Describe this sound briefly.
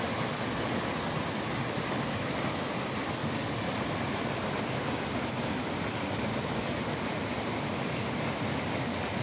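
Water spilling over a stepped stone weir and rushing through rapids over rocks: a loud, steady rush of falling and churning water.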